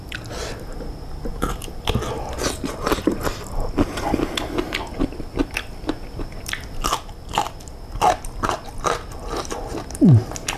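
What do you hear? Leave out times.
Biting and chewing of boiled papaya stems in spicy pecel sauce, close up, with many quick sharp bite sounds.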